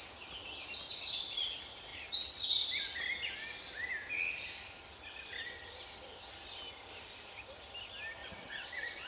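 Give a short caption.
Several songbirds singing at once, a dense run of overlapping high chirps and trills, with a few lower repeated calls mixed in. A steady low rumble lies underneath.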